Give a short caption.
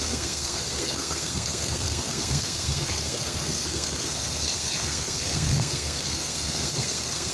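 Heavy rain falling steadily, an even hiss.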